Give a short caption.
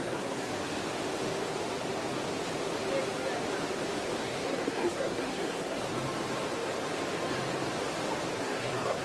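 Steady rush of water pouring over a concrete weir on a stream, with faint voices of people talking in the background.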